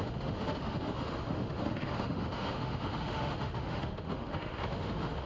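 Sport motorcycle riding at road speed: a steady rush of wind on the microphone over the engine and tyre noise.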